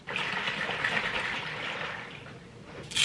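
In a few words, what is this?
water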